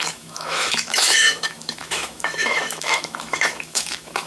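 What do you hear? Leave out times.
Close-miked eating of fettuccine in cream sauce: wet chewing with many sharp mouth clicks and smacks.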